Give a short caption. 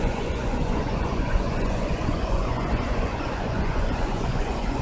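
Large waterfall rushing: a steady, loud wash of falling water.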